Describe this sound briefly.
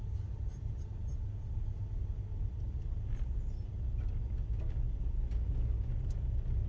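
A car driving on an unpaved dirt road: a steady low rumble of engine and tyres on the dirt.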